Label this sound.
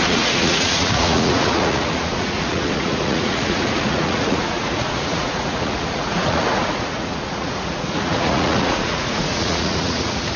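ocean waves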